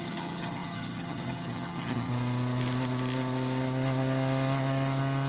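Renault Clio RS rally car's four-cylinder engine, heard from inside the cabin, pulling steadily in gear with its pitch rising slowly as the car accelerates.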